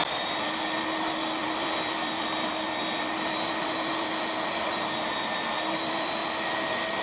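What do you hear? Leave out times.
Small electric belt sander switched on.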